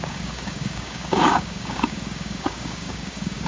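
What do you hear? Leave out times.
Domestic cat purring softly and steadily, the purr swelling and easing with its breaths. A few brief rustling noises stand out over it.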